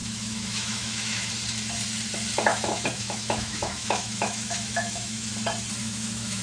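Frying pan of vegetables and beans sizzling steadily as batter is poured in. From about two seconds in, a spoon scrapes and taps against the bowl in a run of quick clicks, emptying out the last of the batter.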